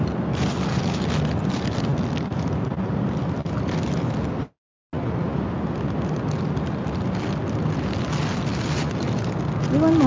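Steady outdoor background noise, a low hum under a hiss, with scattered faint clicks; the sound cuts out completely for about half a second around four and a half seconds in, and a short voice-like murmur comes near the end.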